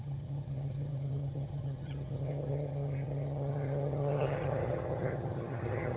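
A steady low engine drone that drops slightly in pitch about two-thirds of the way through, with faint bird calls repeating over it from about two seconds in.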